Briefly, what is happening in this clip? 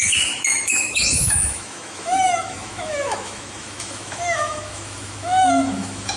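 Baby macaques calling: many short coos and high-pitched squeaks, some bunched together and some spaced apart. A plastic bag crinkles in bouts as fruit is handled.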